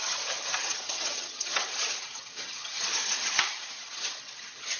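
Latex modelling balloons squeaking and rubbing against each other as they are twisted and wrapped, with a sharp click about three and a half seconds in.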